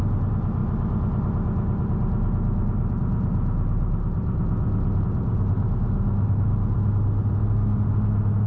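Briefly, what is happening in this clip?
The 2016 Chevrolet Silverado 2500HD's 6.0-litre Vortec V8 drones through its aftermarket exhaust, heard from inside the cab, over the hum of its worn, chopped tires on the road.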